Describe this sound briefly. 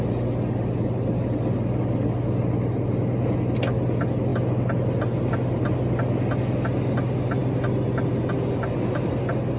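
Steady engine and road noise heard from inside a camper van driving on the motorway, with a constant low hum.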